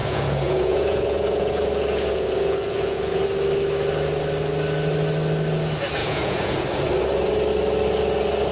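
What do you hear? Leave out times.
N14 Cummins diesel in a 2003 Kenworth W900L, heard from inside the cab, pulling up through the gears of a 13-speed transmission. The turbo whistle rises in pitch as the engine pulls in each gear and falls sharply at each of about seven shifts. Each gear is held a little longer than the last.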